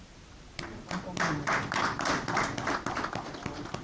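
A small audience clapping briefly. It starts about a second in, is densest for the next second or two, then tapers off to a few scattered claps.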